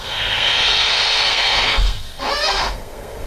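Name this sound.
vape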